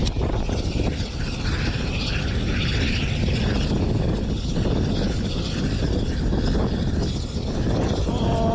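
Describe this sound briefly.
Steady wind buffeting the microphone, a dense low rumble.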